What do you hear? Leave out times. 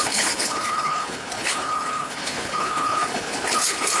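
Off-road 4WD ute crawling over boulders with its engine running under load, growing louder.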